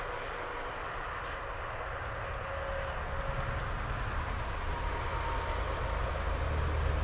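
Low rumble of a distant vehicle, growing steadily louder.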